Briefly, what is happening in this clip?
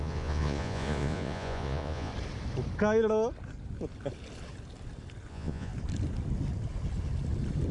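Wind buffeting the microphone over small waves washing against shoreline rocks, a steady low rumble.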